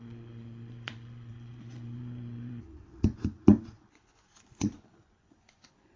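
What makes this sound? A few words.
carving knife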